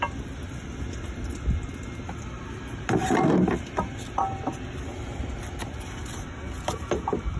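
Handling of the removed water pump: scattered clicks and knocks, with one louder noisy burst lasting about half a second roughly three seconds in.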